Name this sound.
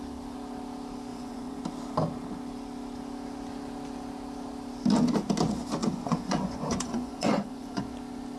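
incubator rollers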